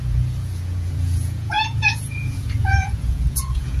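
Siamese cat in heat giving two short meows, about two seconds in and again a second later.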